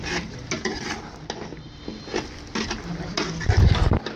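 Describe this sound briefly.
Mutton liver pieces and tomatoes sizzling in a metal pot while a metal spoon stirs them, scraping and knocking against the pot many times.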